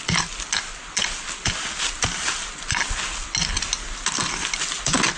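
A short-handled hand tool striking into stony soil and leaf litter over and over, in uneven sharp knocks about two a second, while the ground is dug out.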